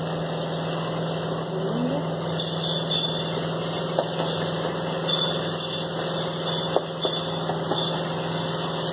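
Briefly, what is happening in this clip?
Onion-tomato masala frying on high flame in a metal pot and being stirred with a wooden spatula.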